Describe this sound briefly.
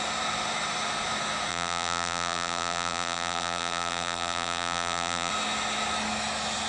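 Wagner electric heat gun blowing steadily with a fan whine while it shrinks heat-shrink tubing over a soldered wire joint.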